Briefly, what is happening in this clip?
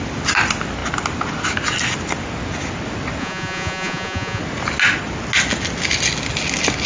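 Packaging of a Glico Panapp ice cream cup being opened by hand: a plastic overcap crackles and snaps as it is pulled off.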